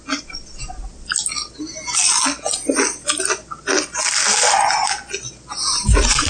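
Close-miked chewing and crunching of a BLT sandwich on toasted bread with crispy bacon, with scattered small crunches and one longer crunching bite about three and a half seconds in.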